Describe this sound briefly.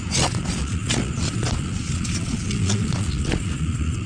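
A hand scraping and rustling through dry leaves, twigs and loose soil around termite mushrooms, with scattered sharp clicks.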